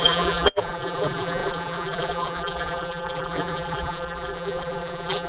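An ambulance's reversing alarm gives one high half-second beep over its running engine. The sound then breaks off sharply, and a steady vehicle engine and road hum follows.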